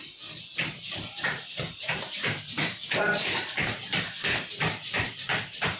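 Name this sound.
footsteps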